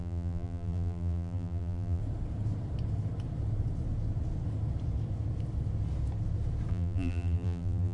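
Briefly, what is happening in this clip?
A ship's machinery running with a steady low hum.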